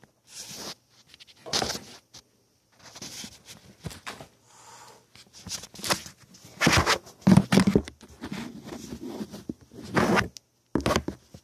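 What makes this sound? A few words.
cat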